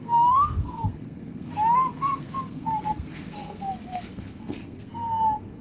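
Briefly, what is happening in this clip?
A person whistling a tune in short phrases that rise and fall, with brief pauses between them.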